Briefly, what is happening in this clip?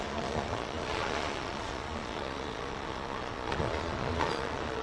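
Heavy machinery running steadily.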